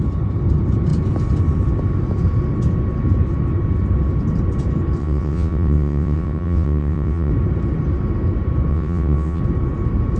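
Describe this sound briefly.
JR Hokkaido limited express diesel train running at speed, a steady low rumble with a constant high whine over it.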